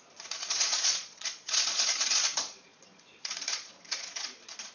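Moyu Weilong 3x3 speedcube being turned fast: rapid plastic clicking in dense bursts. The turning stops about two and a half seconds in as the solve ends, then starts again after a short pause.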